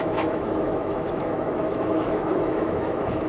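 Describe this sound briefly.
Steady rumble and hum of a moving passenger train heard from inside the car.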